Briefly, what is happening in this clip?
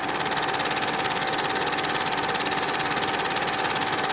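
Steady whirring and clatter of an 8 mm film projector running, with a constant held hum; the only soundtrack of silent home-movie footage transferred from film.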